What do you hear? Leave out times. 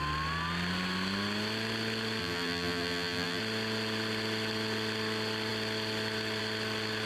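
Skywalker X8's Turnigy G-32 brushless motor and propeller running on the ground, heard muffled from a mic inside the fuselage.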